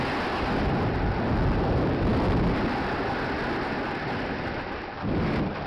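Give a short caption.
Wind buffeting the camera microphone during a fast snowboard descent, a loud, uneven rumble with the rush of snow under the board.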